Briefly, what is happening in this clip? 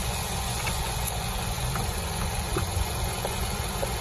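Steady low rumble of an engine running at idle, with a few isolated sharp clicks.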